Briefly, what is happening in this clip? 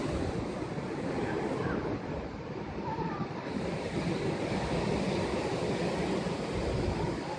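Ocean surf washing in below, a steady noise rising and falling with the sets.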